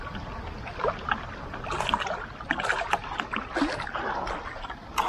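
Choppy lake water splashing and lapping in quick, irregular slaps around a small remote-controlled bait boat as it comes in through the waves, over a low rumble.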